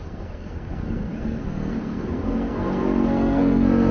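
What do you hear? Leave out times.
A motor vehicle's engine passing close by.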